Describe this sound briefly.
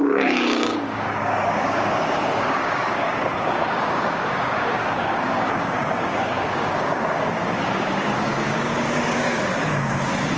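Performance cars accelerating hard out of a car meet over a steady din of running engines.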